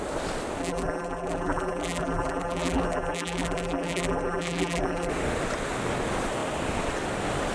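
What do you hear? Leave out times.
Ocean surf breaking and washing up over the sand, a steady loud rush of water, with wind buffeting the microphone.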